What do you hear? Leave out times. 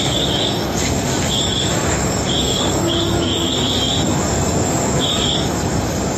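Crickets chirping faintly.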